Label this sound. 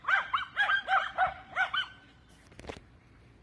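dog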